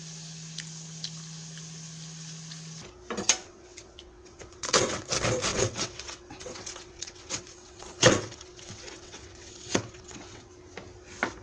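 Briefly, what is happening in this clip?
A steady hiss over a low, constant hum.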